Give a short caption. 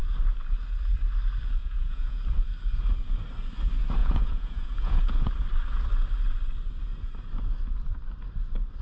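Wind buffeting the microphone of a mountain bike's camera as the bike rolls fast down a dirt trail, with tyre noise over the loose dirt and frequent knocks and rattles from the bike over bumps.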